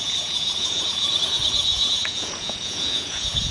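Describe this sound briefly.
Evening insect chorus: a steady, high-pitched chirring.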